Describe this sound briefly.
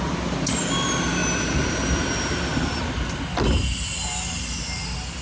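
Odakyu commuter train's sliding passenger doors closing.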